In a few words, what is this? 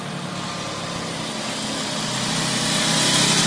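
motorcycle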